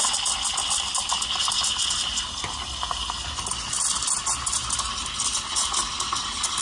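Quick Mill Rubino's steam wand hissing in a jug of milk as it froths the milk, with a rapid, irregular crackle running through the hiss.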